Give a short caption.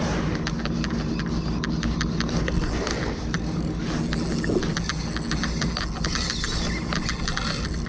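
Spinning fishing reel being cranked to reel in a hooked fish, a fast run of fine ticking clicks from the reel, over a steady low hum.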